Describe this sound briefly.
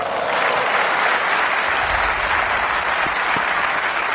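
Tennis crowd applauding after a point.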